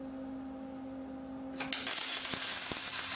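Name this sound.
MIG welder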